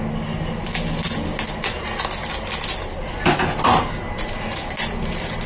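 Scissors snipping open a foil trading-card booster pack, with the wrapper crinkling and crackling in the hands. A run of short sharp crackles and snaps, the loudest about four seconds and five seconds in.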